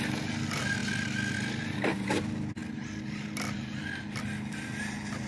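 Kyosho Fazer MK2 radio-controlled car running on cracked asphalt: a steady electric-motor whine with tyre noise, and two sharp clicks about two seconds in.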